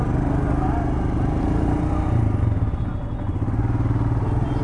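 Motorcycle engine idling steadily with a rapid low putter, with people's voices in the background.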